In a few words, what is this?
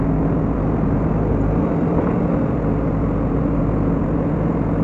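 backhoe loader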